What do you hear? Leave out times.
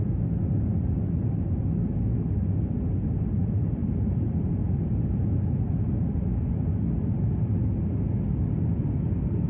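Steady engine and airflow noise inside a jet airliner's cabin as it climbs out after takeoff, a loud, even drone with most of its weight low down.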